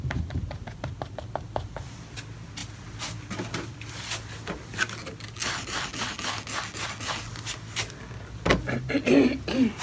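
Palette knife working paint on a canvas: quick light ticking strokes at first, then denser scratchy scraping. A few louder knocks come near the end.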